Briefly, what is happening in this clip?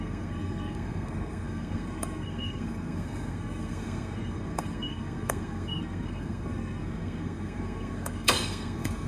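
Steady low hum at a train-station ticket machine, with a faint high-pitched pipping on and off and scattered faint clicks.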